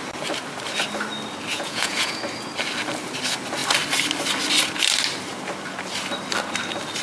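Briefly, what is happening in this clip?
Irregular clicks, taps and light clinks of gloved hands working a hose clamp and transmission cooler line off a radiator fitting.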